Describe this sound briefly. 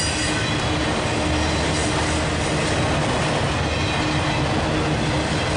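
Autorack freight cars rolling past, a steady rumble of steel wheels on rail.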